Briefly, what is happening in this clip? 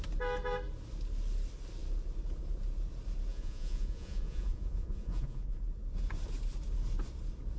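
Car driving along a road, a steady low rumble of engine and tyres.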